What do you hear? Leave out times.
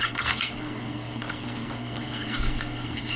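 Small hard plastic toy pieces clicking and tapping as they are handled and snapped together, the parts of a pink toy dentist chair set with its lamp arm and stool, over a steady low hum.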